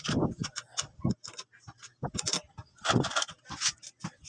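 Irregular metallic clicks and clinks of screws being handled and set into a motorcycle's aluminium clutch cover, with a few louder knocks.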